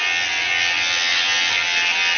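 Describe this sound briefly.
Cordless electric hair clippers with a guard comb running steadily while cutting short hair up the nape of the neck.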